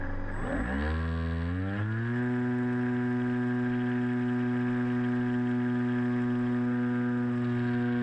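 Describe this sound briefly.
Motor and propeller of a small RC flying wing, heard from the camera mounted on the aircraft, running with a steady pitch.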